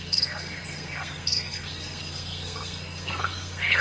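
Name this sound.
frog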